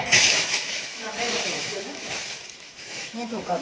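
Rustling and crinkling of clothing and plastic packaging as a knitted sweater is pulled from a pile and handled, with a sharp rustle just after the start. Soft, low speech comes in and out.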